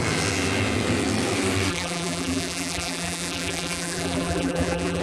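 Several modified 130 cc underbone racing motorcycles running loudly together, a steady, dense engine drone.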